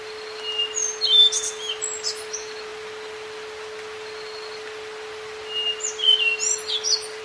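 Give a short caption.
A steady pure tone held at one pitch, the carrier of an isochronic-tone track, under a recording of wild birds chirping and calling.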